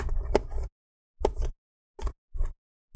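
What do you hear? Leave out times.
Hands handling a laptop's metal bottom cover: about nine short, irregular rubbing and tapping noises, each with a dull thump.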